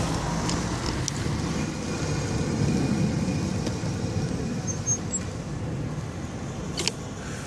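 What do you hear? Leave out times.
Wind buffeting the microphone of a moving bicycle, with a few sharp clicks.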